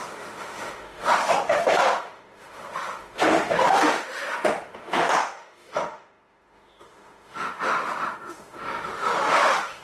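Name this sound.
toy truck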